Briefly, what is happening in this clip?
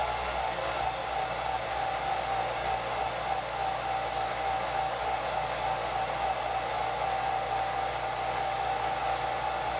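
A home-movie film projector running: a steady mechanical whir with a constant mid-pitched whine over hiss.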